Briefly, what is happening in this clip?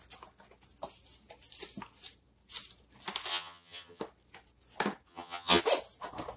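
Plastic cling wrap being pulled from its box and handled, crinkling and rustling in short irregular bursts.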